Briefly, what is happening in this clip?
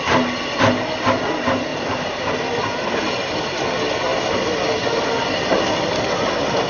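Narrow-gauge steam locomotive Mh.6 running slowly past, its wheels clicking over the rails and its steam hissing.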